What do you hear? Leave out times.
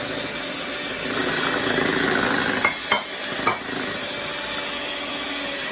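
Electric hand mixer running.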